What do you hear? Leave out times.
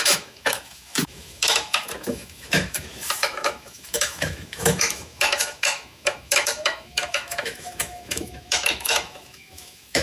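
Irregular small metal clicks, taps and clinks from a screwdriver and small parts handled on a portable generator's alternator end around the brush holder.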